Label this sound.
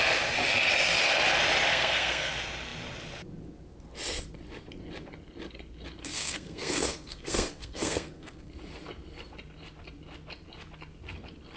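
sizzling oil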